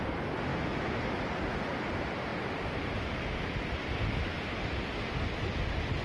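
Steady rush of sea surf on a beach, mixed with wind. Wind buffets the microphone with uneven low rumbling from about halfway through.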